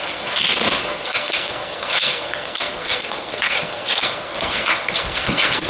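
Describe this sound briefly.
Small pets moving and scuffling.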